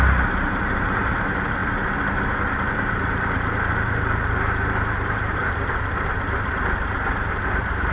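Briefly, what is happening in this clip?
Zetor 5245 tractor's four-cylinder diesel engine running while driving, heard from inside the cab.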